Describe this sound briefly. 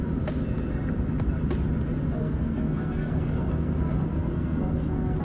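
Steady engine and airflow noise inside the cabin of an Embraer E190-E2 jet airliner in cruise, a low drone with a constant hum.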